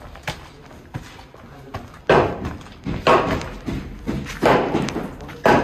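Footsteps on concrete, close to the microphone: sharp steps about once a second, growing louder from about two seconds in.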